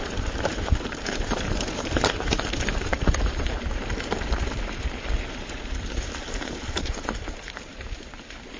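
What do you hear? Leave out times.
Mountain bike rolling down a rocky dirt singletrack: tyres crunching over gravel and loose stones, with frequent short clicks and rattles from the bike, over a low rumble of wind on the microphone.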